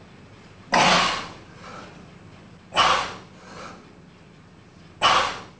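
A man's sharp, forceful exhalations, three of them about two seconds apart, one with each push-up rep, with softer breaths in between.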